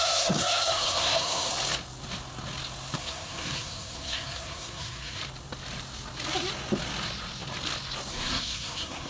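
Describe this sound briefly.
A wet carpet is rolled up by hand on a tiled floor, with irregular crackling, scuffing and squelching and a few sharp clicks over a steady low hum.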